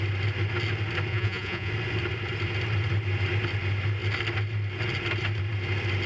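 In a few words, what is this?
race car engine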